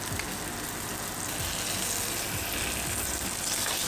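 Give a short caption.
Fish fillets frying in butter in a pan: a steady sizzle with scattered small pops and crackles.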